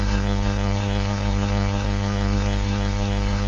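Steady electrical mains hum, a low buzz that holds unchanged, with a short click near the end.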